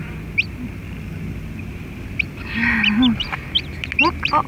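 Chicks peeping in short, high cheeps, sparse at first and coming quickly in the second half, while a chick hatches under the Silkie hen. The hen joins with low clucking calls from about two and a half seconds in, and a few sharp clicks come about three and a half seconds in.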